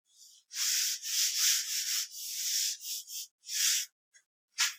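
Felt whiteboard eraser wiping a whiteboard in a run of quick back-and-forth strokes, then two brief strokes near the end.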